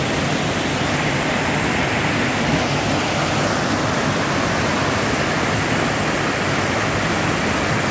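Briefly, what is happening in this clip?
Small waterfall pouring over rock ledges into a pool: a steady, unbroken rushing of water.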